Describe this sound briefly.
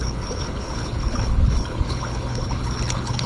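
Pool water trickling and flowing over a steady low mechanical hum, with a few light knocks.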